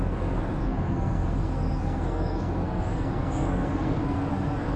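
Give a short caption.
Bus driving along a street, heard from on board: steady low engine and road rumble with a constant hum.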